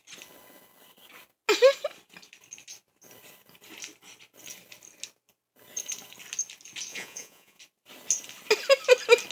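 Yorkshire terrier giving short vocal sounds: one sharp call about one and a half seconds in and a quick run of short barks near the end, with soft rustling of bedding in between.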